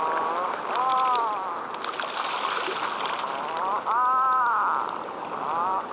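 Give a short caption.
Seabirds at a cliff colony calling: several drawn-out calls that rise and fall in pitch.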